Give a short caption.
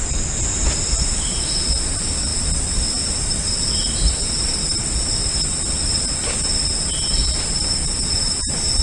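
Cicadas singing.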